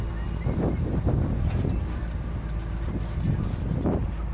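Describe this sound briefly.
An off-road vehicle's engine runs steadily as it drives slowly along a dirt track, making a low drone throughout. Several brief, louder rushes of noise rise over it.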